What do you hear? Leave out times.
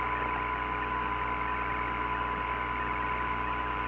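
Open radio channel of the Apollo 17 air-to-ground voice loop between transmissions: a steady, muffled hiss with hum and a faint steady tone, broken by a few faint clicks.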